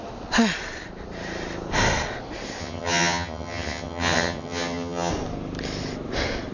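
A person breathing hard close to the microphone, a loud breath about once a second, with a short grunt about half a second in, while straining to hold up a heavily loaded motorcycle.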